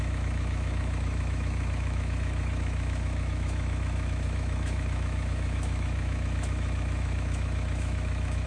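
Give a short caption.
Tractor engine idling steadily close by, a constant low drone with an even pulse.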